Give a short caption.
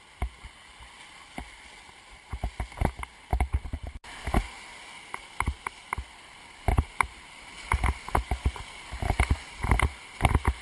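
Whitewater rapid rushing around a kayak.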